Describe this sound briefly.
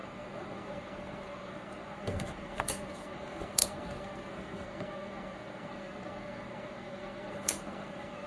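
Steady hum of a small motor, likely a tumbler cup-turner rotating the epoxy-coated tumbler.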